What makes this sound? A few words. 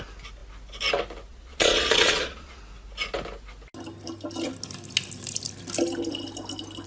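metal bowl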